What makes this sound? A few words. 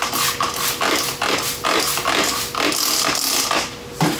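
scrubbing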